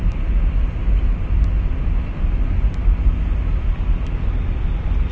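Car cabin noise while driving: a steady low rumble of engine and tyres on the road, with a few faint ticks.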